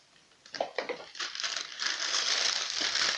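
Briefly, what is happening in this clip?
Paper wrapping crinkling and rustling as hands unwrap and handle it.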